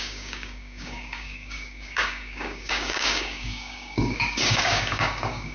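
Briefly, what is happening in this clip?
Metal spoon clinking and scraping against a glass bowl while powdered sugar is stirred into warm milk for an icing glaze.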